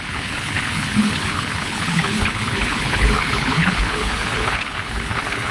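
Wind rushing over the microphone on top of a steady rush of road and engine noise from a Yamaha motorcycle ridden at about 55–60 km/h.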